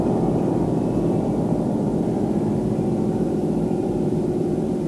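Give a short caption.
Grand piano's final bell-like chord ringing on with the hands off the keys and slowly dying away.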